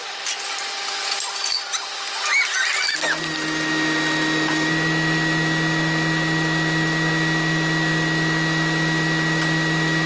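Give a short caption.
Compact track loader running at a steady engine speed with a constant hydraulic whine as it lifts the Jeep tub.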